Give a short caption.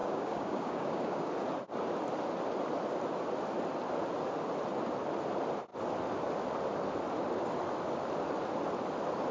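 Fast-flowing river rushing over a rocky bed.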